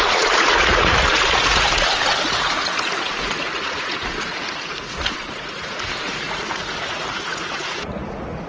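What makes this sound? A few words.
stream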